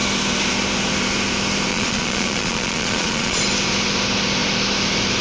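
Steady mechanical background hum with an even hiss, holding level throughout with no distinct knocks or clicks.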